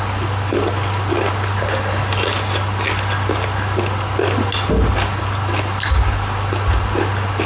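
Close-up chewing of boiled chicken and rice eaten by hand: many small wet mouth clicks and smacks, with a few low bumps about halfway through. A steady low hum runs underneath.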